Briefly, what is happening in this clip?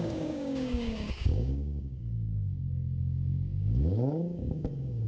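Nissan 350Z's 3.5-litre V6 revved repeatedly in park through its dual exhaust.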